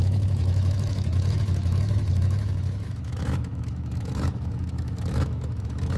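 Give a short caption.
A mud-racing vehicle's engine running loud under power.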